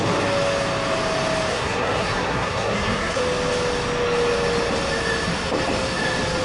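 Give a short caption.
JR West 207 series 1000-番台 electric train running, heard from inside the car: rail and running noise with the Toshiba VVVF inverter's whine sliding slowly down in pitch as the train slows.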